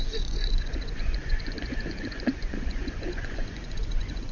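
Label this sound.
fishing reel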